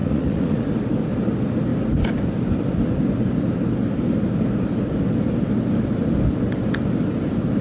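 Steady low background hum, with a few faint clicks of a paper receipt being handled.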